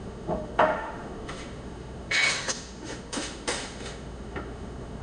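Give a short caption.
Glass mason jar and small kitchen containers being handled on a counter.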